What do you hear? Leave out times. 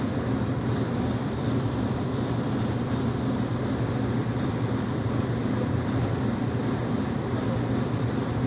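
Steady mechanical drone of running machinery: a constant low hum over an even hiss, unchanging throughout.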